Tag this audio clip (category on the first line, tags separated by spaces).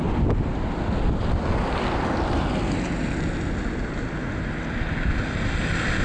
Sound effects > Vehicles
car traffic vehicle